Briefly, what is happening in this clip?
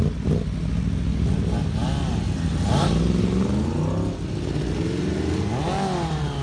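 Motorcycle engines running as several bikes pull away and ride slowly past, the engine note rising and falling with each blip of the throttle.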